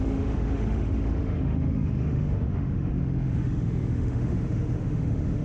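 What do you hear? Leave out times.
Kawasaki Ninja 250 FI's parallel-twin engine under way, heard from the rider's seat, climbing in pitch several times as it accelerates.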